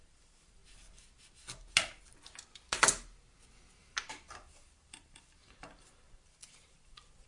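A few short clicks and taps of small hand work, the loudest about two and a half seconds in: a craft knife prising a silicone-coated worm master off its balsa block and the pieces being set down on a tile.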